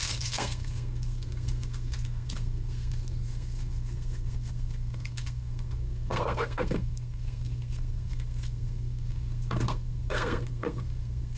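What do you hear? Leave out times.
Trading-card pack wrappers crinkling and tearing open in several bursts.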